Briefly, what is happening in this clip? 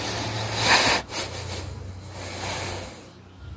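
A small puppy snorting and snuffling in three breathy bursts while tugging at a toy.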